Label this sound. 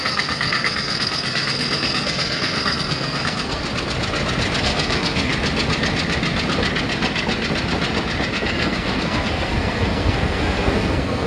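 diesel train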